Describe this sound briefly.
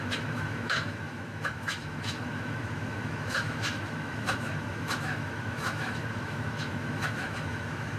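Kitchen utensils and dishes clinking and knocking now and then, about twenty short sharp clicks at irregular intervals, over a steady hum.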